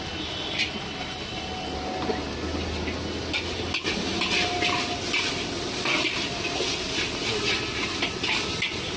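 Noodles frying with a steady sizzle in a large black iron wok, and a metal spatula scraping and clanking against the wok as they are stirred and tossed, about two strokes a second from about three and a half seconds in.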